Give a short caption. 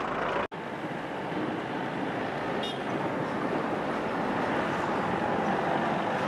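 Street traffic noise.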